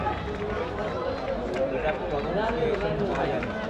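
Several men's voices talking and calling out at once, overlapping and unclear, over a steady low rumble.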